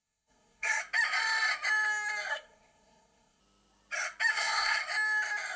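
A recorded rooster crowing twice over the stage loudspeakers, each crow lasting about two seconds, the first beginning about a second in and the second about four seconds in.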